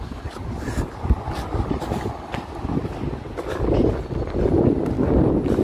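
Outdoor street noise with wind buffeting the microphone during a walk on an unpaved road; a low rumble grows louder over the last couple of seconds.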